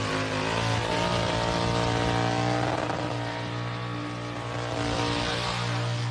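Supercharged burnout car's engine held at high, steady revs while its rear tyres spin in a burnout, with the hiss of spinning rubber over the engine note. The revs edge up about half a second in, then hold.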